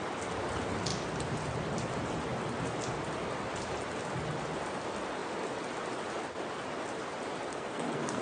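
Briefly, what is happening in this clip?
Steady gentle rain: an even hiss of rainfall with scattered sharp ticks of single drops landing.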